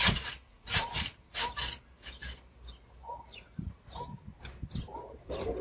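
Backyard trampoline mat and springs giving a few rhythmic creaking bounces, about one and a half a second, that fade away over about three seconds as a body settles on the mat after falling onto it.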